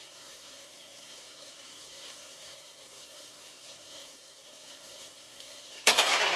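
One shot from a Browning Buck Mark III .22 LR pistol about six seconds in: a sudden sharp report that trails off in a short wash of reverberation in the indoor range. Before it there is only a faint, steady hiss.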